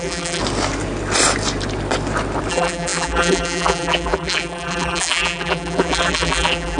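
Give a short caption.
Crisp crunching as a bite of breaded, deep-fried ham and cheese cutlet (hamukatsu) is chewed.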